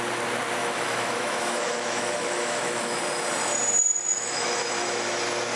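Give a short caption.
Class 92 electric locomotive moving slowly past, its traction equipment and cooling fans giving a loud, steady hum of several tones.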